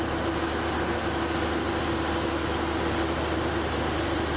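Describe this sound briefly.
KTM YDM4 diesel-electric locomotive's ALCO six-cylinder engine working as it pulls a passenger train slowly away, a steady drone with a constant hum, mixed with the coaches rolling past.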